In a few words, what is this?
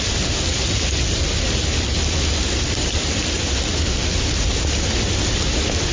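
footsteps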